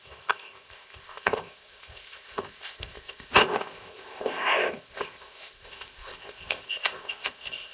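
Irregular knocks and taps of hand work on wood or bamboo, with one sharp, louder strike about three seconds in and a brief call about a second later.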